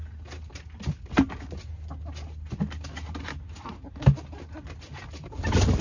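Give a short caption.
Chickens clucking around a plastic bucket waterer as it is handled, with scattered taps and knocks on the bucket and its lid.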